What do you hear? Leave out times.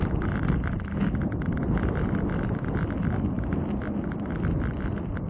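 Bicycle rolling over pavement: steady wind and tyre rumble with frequent small rattles and knocks from bumps in the road.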